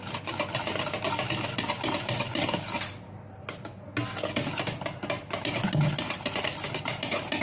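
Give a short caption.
Wire whisk beating cake batter by hand in a plastic bowl.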